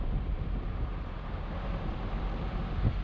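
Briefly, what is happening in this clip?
Wind buffeting an action camera's microphone on the roof of a moving vehicle, a gusty low rumble mixed with road noise as it drives.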